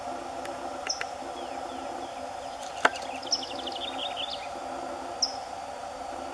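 Small birds chirping in short, quick series and brief high notes over a steady insect drone. A single sharp click comes about three seconds in.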